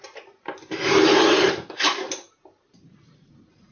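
Tim Holtz Tonic paper trimmer's sliding blade cutting through cardstock: a few light clicks, then a long scraping swish of about a second, and a shorter scrape just after.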